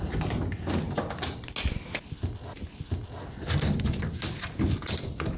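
Small clicks and taps of a screw being worked out of an air handler's sheet-metal cover plate, with a sharp click about one and a half seconds in. About three and a half seconds in there is a louder clatter as the plate is handled.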